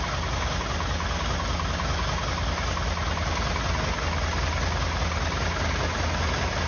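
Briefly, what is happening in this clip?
A light aircraft's piston engine running steadily with its propeller turning, on the first ground run of a newly built airplane.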